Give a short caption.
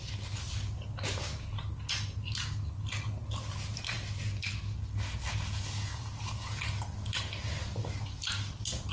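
Close mouth sounds of a man chewing a fried egg and licking his fingers: irregular soft clicks and smacks over a steady low hum.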